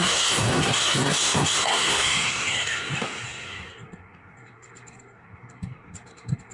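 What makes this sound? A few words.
angle grinder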